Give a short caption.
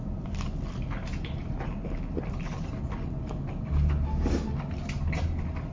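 Close-miked eating of a huge mouthful of saucy noodles: wet mouth sounds of slurping and chewing, with many sharp smacks and clicks.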